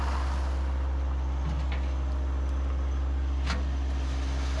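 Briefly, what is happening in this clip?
John Deere 1023E subcompact tractor's three-cylinder diesel engine running steadily under work while backfilling gravel. Several louder rattling stretches and a few sharp knocks come and go over the engine drone.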